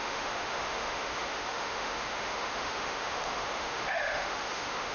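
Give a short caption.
Steady outdoor hiss.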